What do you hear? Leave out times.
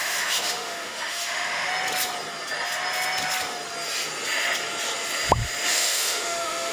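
Deerma DX700 handheld vacuum cleaner running with its crevice nozzle: a steady rush of air under a thin, slightly wavering motor whine.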